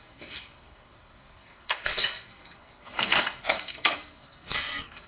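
Metal hand tools clattering and clinking against one another and the wooden shelf of a toolbox as they are handled, in several short bursts, the last one near the end with a brief metallic ring.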